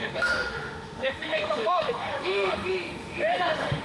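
Players' voices calling and shouting across the pitch, with a short sharp tone about half a second in.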